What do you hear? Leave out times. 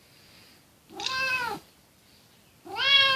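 Domestic cat meowing over and over.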